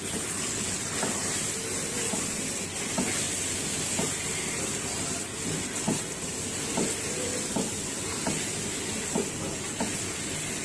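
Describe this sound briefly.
Raw chicken pieces sizzling as they fry in cooked-down spice paste in a metal karahi, the first stage of browning the meat in the masala. A spatula stirs and scrapes against the pan.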